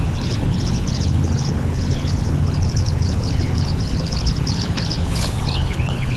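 Crickets chirping steadily, about three short high chirps a second, with a few short rising bird calls near the end over a low outdoor rumble.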